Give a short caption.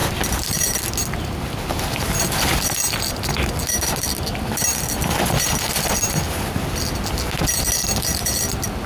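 Metal charm on a cat's collar jingling in irregular short bursts as the cat grabs and kicks a catnip kicker toy, with soft thumps and rustling of the toy against the cushion.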